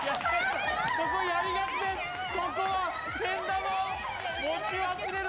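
A group of young women laughing and shouting excitedly over one another, several voices at once with no clear words.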